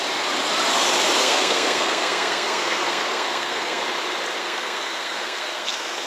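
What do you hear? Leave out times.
Steady rushing noise of a JR West 113 series electric train rolling away along the tracks.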